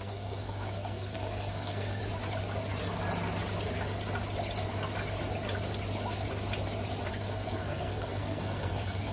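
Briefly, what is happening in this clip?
Water trickling steadily over a low, steady hum.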